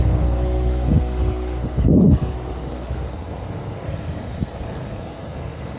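Crickets trilling in one steady high note over a faint low rumble that slowly fades; a single dull low thump about one and a half seconds in.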